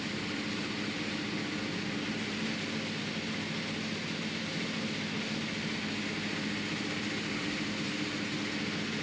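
16-spindle braiding machine running at speed, braiding a cover over wire: a loud, steady mechanical whir with a low hum and a thin high whine that hold even throughout.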